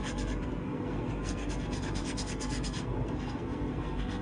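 Felt-tip marker scratching on paper in quick back-and-forth colouring strokes, about nine a second, in two runs with a short pause between, stopping about three seconds in. A steady low hum runs underneath.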